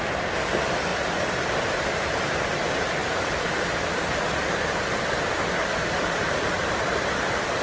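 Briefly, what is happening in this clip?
Shallow mountain stream rushing over rocks and riffles, a steady wash of water.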